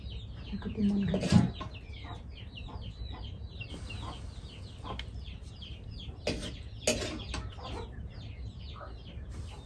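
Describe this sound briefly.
Chickens clucking, with many quick high cheeps, and a few sharp clinks of a serving spoon on steel plates.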